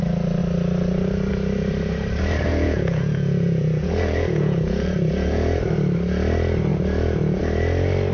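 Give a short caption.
Pit bike engine running while being ridden.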